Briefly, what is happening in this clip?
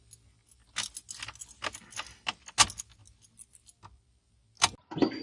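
Car keys jangling and clicking as the key goes into the ignition and is turned.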